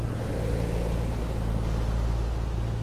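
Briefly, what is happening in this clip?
Khlong Saen Saep canal express boat's diesel engine running with a steady low drone as the boat pulls away, over the rushing of its wake churning the canal water.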